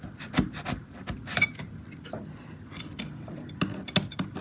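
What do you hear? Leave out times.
Serrated knife sawing through crunchy cookies, with faint repeated scrapes and crackles as the blade works back and forth and rubs the cardboard box.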